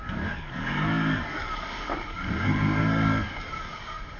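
ATV engine revving in three bursts, each rising and then holding for about a second, over water sloshing.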